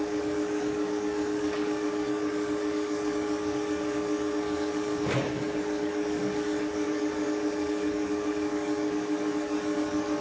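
Large plastic-drum blow-moulding machine running with its mould closed: a steady, loud hum with a low two-note drone, and a single sharp knock about five seconds in.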